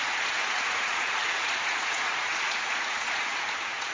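Audience applauding, a steady wash of clapping that slowly tapers off near the end.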